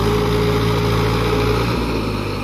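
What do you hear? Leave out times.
Mahindra tractor's diesel engine running steadily as the tractor drives through a flooded paddy field on steel cage wheels.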